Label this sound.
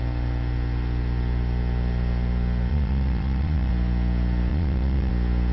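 mains hum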